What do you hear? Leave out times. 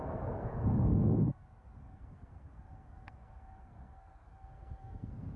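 Boeing 787-9 jet engines rumbling loudly and steadily as the airliner climbs away after takeoff.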